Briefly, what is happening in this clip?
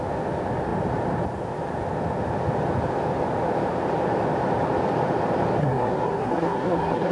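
Steady drone and rumble of a Voith tug's engines under way, with a rushing noise over it; the level swells and eases a little.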